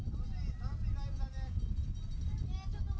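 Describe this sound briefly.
Wind buffeting the microphone in a heavy downpour, a loud, steady low rumble, with indistinct voices talking over it.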